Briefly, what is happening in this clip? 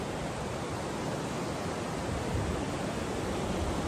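Ogwen Falls, a waterfall, rushing close to the microphone.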